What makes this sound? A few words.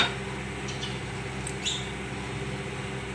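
spoon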